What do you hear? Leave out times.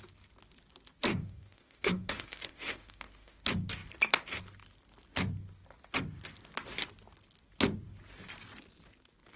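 A large foamy slime being squeezed and kneaded by hand, giving irregular sharp pops and sticky crackles as air pockets burst, with softer squishing in between.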